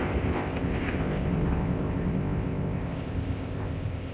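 Blast of a huge ammonium-nitrate explosion heard through phone microphones. It comes in suddenly and loud, then holds as a steady deep rumble that overloads the microphones.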